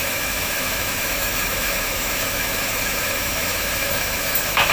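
Electric espresso grinder running steadily as it grinds an 18-gram dose of coffee beans, then cutting off suddenly near the end.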